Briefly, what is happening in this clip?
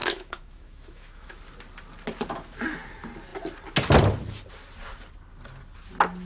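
Scattered light knocks and handling noises.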